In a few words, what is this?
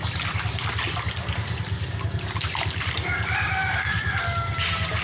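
rooster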